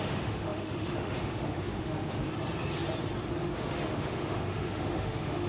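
Binbao SCA4-1 A4 copy-paper sheet cutting machine running, a loud, steady mechanical noise as paper feeds through its slitters and cutter.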